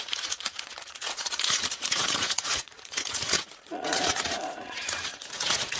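A thin plastic garment bag crinkling and rustling in irregular crackles as clothing is handled and pulled out of it.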